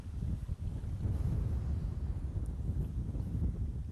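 Strong wind buffeting the microphone: a loud, uneven low rumble that gets a little louder about a second in.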